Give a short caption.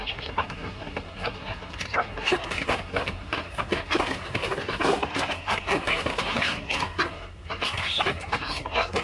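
Skid-steer concrete mixer attachment churning a dry sand, gravel and cement mix.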